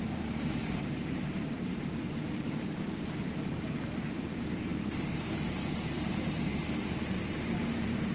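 Engine-driven water pump running steadily, a constant low drone, under an even rushing of water.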